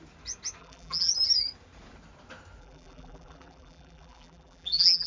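Canary calling: two quick high chirps just before half a second in, then a short, loud, wavering whistled call, and another rising call near the end.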